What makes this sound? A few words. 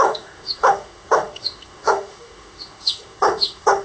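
hen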